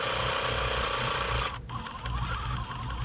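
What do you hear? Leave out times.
Electric sewing machine running steadily, stitching a quarter-inch seam through fabric.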